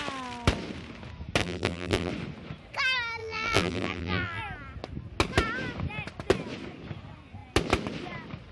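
Aerial fireworks bursting overhead: a dozen or more sharp bangs, irregularly spaced, with the loudest right at the start. High-pitched voices cry out twice, partway through and again near the end.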